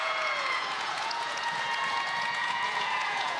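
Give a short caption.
Ice hockey game in an arena: puck and stick knocks over the murmur of spectators.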